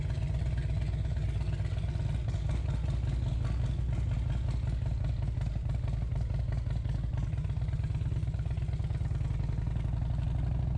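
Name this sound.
motorcycle engine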